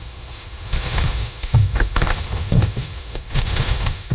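Irregular knocks, clunks and rustling of gear being handled and packed into the load bed of a pickup truck, starting about a second in.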